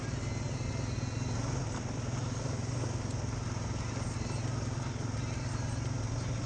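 ATV engine running at a steady pace while the quad is ridden along a dirt trail: a constant low drone with no change in revs.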